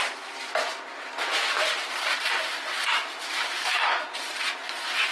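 Paper towel rubbed briskly back and forth across a metal baking tray to mop up spilt chocolate mixture: a run of scrubbing swishes, the loudest about four seconds in, with a couple of sharp knocks along the way.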